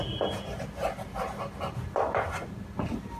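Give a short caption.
Chalk writing on a chalkboard: scratchy strokes of chalk on the board, punctuated by about four sharp taps as letters are formed.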